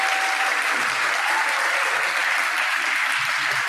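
An audience applauding, with many hands clapping at a steady level.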